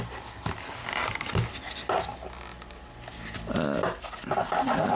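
Leather knife sheath with metal snap fittings being handled and turned over: a few scattered soft clicks and knocks, then louder handling noise near the end.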